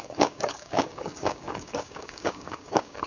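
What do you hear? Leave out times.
Close-miked eating of jjapaghetti black-bean noodles.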